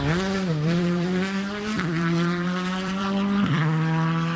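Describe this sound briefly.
Rally car engines at full throttle, the note climbing and dropping through a run of quick upshifts as each car accelerates past.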